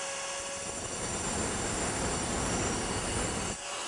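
Angle grinder with a diamond blade scoring a line into a patio paver: a loud, steady, harsh grinding. About three and a half seconds in, the blade lifts out of the stone and the motor runs on freely.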